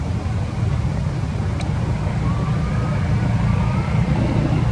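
Steady low rumble, with a few faint short rising calls over it about halfway through.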